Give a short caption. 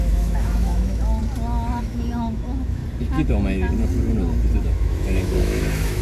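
Steady low rumble of a car driving slowly along a street, heard from inside the cabin, with voices over it.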